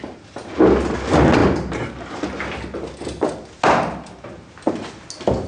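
Footsteps and knocks on a wooden floor: about six irregular thuds, the sharpest a little past three seconds in.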